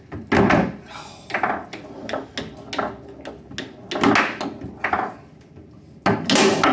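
Foosball game in play: irregular sharp clacks and knocks of the hard ball being struck by the plastic players and the rods banging in the table, with a louder clatter near the end.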